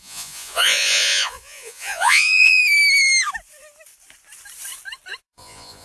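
A person screaming twice: a short, rough shriek about half a second in, then a longer, very high-pitched scream that rises, holds for about a second and drops away.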